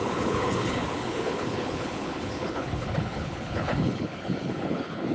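Keihan 8000 series electric train running through the station, a steady rumble of wheels on rails with some clatter, getting somewhat quieter over the last second or so.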